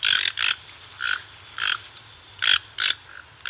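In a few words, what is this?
toucan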